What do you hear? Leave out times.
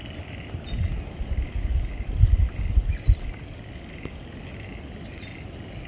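A steady chorus of frogs calling, a continuous pulsing trill.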